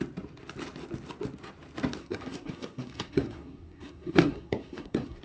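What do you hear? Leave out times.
Scissors cutting and slitting packing tape on a cardboard shipping box, with the tape tearing and the box knocking and thumping as it is handled.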